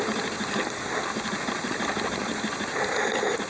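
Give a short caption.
Muffled underwater sound through a submerged camera: a continuous wash of moving water with scattered sharp clicks and knocks.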